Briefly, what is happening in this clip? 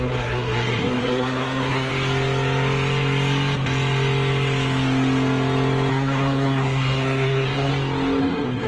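Pickup truck doing a burnout in circles: the engine is held at steady high revs while the rear tyres spin and squeal on the asphalt.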